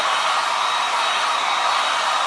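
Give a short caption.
A hand-held electric hot-air blower is switched on with a click.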